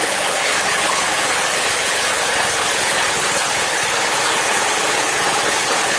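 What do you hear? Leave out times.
Simplicity garden tractor's engine running steadily.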